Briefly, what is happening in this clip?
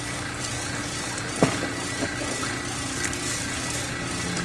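A few short, sharp knocks over a steady background hum.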